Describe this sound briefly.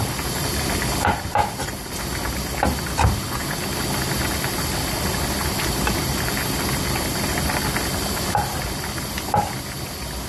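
Water boiling hard around spaghetti in a pan, a steady bubbling hiss.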